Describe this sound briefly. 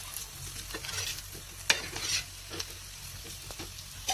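Cabbage fritters sizzling as they fry in oil in a non-stick pan, a steady hiss broken by occasional sharp knocks and scrapes.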